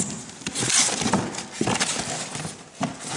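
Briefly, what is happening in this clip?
Unpacking by hand: cardboard box flaps knocking and scraping, with plastic wrapping rustling and crinkling in irregular bursts.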